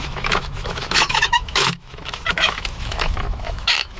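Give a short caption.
Clamshell post hole digger being driven into the soil of a fence post hole, making many sharp, irregular chunks and scrapes of steel blades in dirt as the earth is loosened and lifted out.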